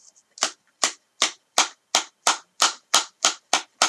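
A can of dip (moist smokeless tobacco) being packed: about ten sharp, evenly spaced taps, roughly three a second, as the lid is struck with a finger to pack the tobacco down before opening.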